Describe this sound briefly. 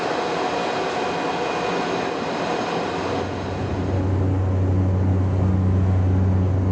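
Seaplane's propeller engine running steadily, heard inside the cabin.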